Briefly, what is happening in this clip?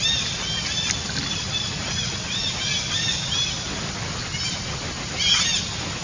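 Long-tailed macaques squealing: runs of short, high-pitched arching calls.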